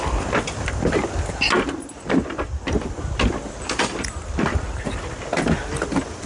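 Footsteps of someone walking downhill on a hard path, roughly two short knocks a second, over a low rumble.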